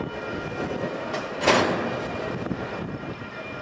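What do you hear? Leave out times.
Freight train of highway trailers on flatcars rolling past at a grade crossing: a steady rumble of wheels on rail with a faint high steady whine. About five sharp metallic clanks are scattered through.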